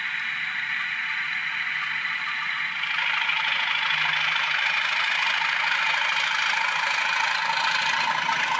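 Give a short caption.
Hornby Class 31 model locomotive's DCC sound decoder playing a Class 31 diesel engine idling through the model's small onboard speaker.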